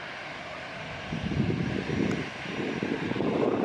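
Jet engines of an Airbus A320 taxiing toward the listener at low power: a steady rushing hum that grows louder from about a second in.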